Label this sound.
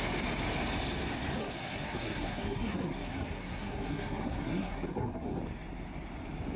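diesel locomotive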